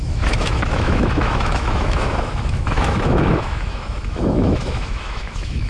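Mountain bike riding down a dry dirt trail: wind buffeting on the camera microphone over the constant rumble of the tyres, with a few sharp clatters from the bike over bumps.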